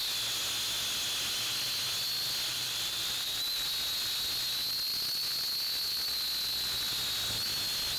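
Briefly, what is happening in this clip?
Small drone's electric motors and propellers whining loudly and steadily, heard close up from the drone's own camera; the pitch keeps rising and falling a little as the drone flies.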